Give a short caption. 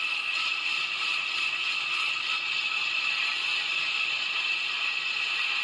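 A 2x72 belt grinder running a fine Scotch-Brite surface conditioning belt, with a steady high whine, while the flats of a steel knife blade are ground against the belt at the flat platen.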